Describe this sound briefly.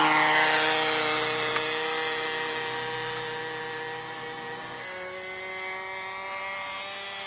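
O.S. 30 two-stroke glow engine of a model airplane running at high throttle, a buzzing whine.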